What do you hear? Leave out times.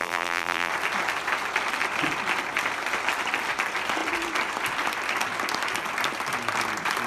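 Audience applauding: dense, steady clapping from a room full of people that keeps going without a break.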